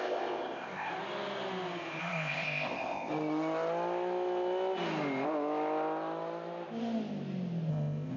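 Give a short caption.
A BMW E30 M3 rally car's engine revving hard, its pitch climbing and falling through gear changes.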